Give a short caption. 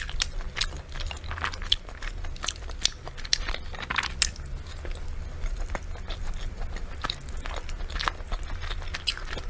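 Close-miked chewing and biting of a savory meat glutinous rice dumpling (zongzi), with many small irregular mouth clicks over a low steady hum.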